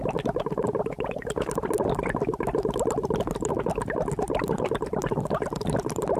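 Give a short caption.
Water boiling.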